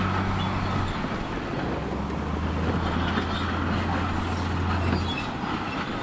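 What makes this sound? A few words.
heavy machinery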